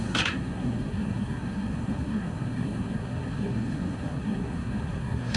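A steady low mechanical hum of the room, like a fan or appliance running, with two brief soft rushes of noise, one just after the start and one just before the end.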